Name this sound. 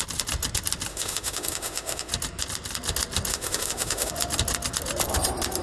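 clicking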